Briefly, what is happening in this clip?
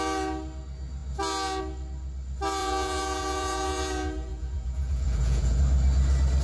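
Freight locomotive's multi-note horn sounding five short blasts.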